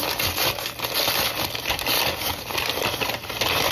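Brown kraft packing paper crinkling and tearing as it is pulled open by hand, a dense run of quick crackles and rustles.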